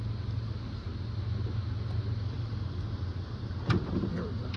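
A steady low motor hum, with one sharp knock about four seconds in.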